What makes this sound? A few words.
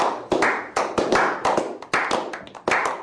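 clapping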